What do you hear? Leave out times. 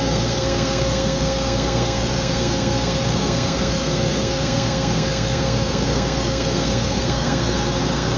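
Steady hiss with a constant hum of several steady tones, from the exhaust hood drawing smoke off a gas charbroiler grilling hamburger patties.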